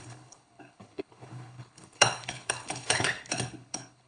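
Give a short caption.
Metal spoon stirring and scraping against a glass bowl, working borax activator into slime.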